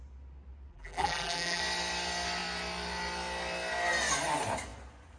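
The electric motor and hydraulic pump of a Vogel Tool & Die CSP25SA press's power unit starting up about a second in and running for about three and a half seconds, a steady whine whose pitch drops slightly as it runs. It grows louder just before it cuts off.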